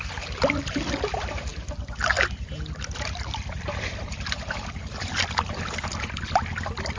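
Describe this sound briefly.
Shallow pond water sloshing and splashing around a person wading through it and pushing a metal pot along the surface, with several sharper splashes.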